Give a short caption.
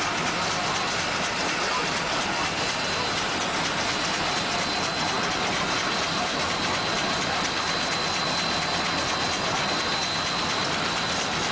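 Cab noise of a Shay geared steam locomotive under way: a loud, steady mix of steam hiss and running clatter.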